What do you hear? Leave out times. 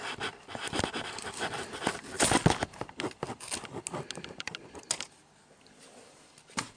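Cardboard box packaging being handled and rummaged through.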